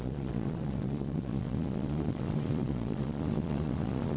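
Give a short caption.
Ski boat's engine running steadily under way, with wind buffeting the microphone and water rushing past the hull.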